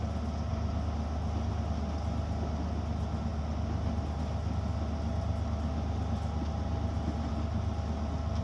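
Diesel-electric locomotive running under way, a steady low engine drone with some higher steady tones over it, dipping briefly near the end.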